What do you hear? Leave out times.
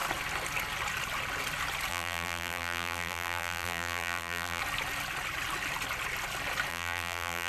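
Shallow stream trickling steadily over rocks and stones, a constant babble of running water.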